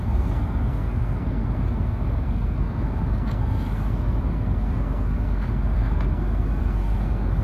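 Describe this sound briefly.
Steady low rumble and hiss of cabin noise inside a Tohoku Shinkansen E2-series car standing at a station platform, with a few faint ticks.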